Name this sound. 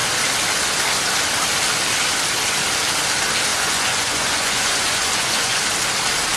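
rain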